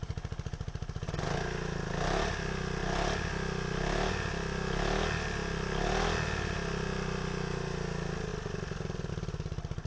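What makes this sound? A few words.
scooter exhaust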